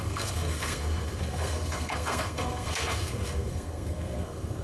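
Paper rustling and pages being turned as booklets and sheets are handled: a few short rustles, with a sharper one about two and a half seconds in, over a steady low hum.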